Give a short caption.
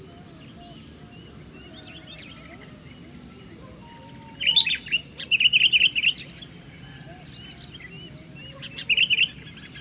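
Sooty-headed bulbul singing loudly.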